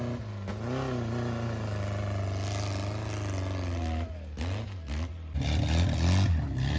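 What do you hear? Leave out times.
Off-road buggy engine revving hard under load on a steep dirt climb, its pitch swinging up and down as the throttle is worked. The revving turns choppier and faster in the later part.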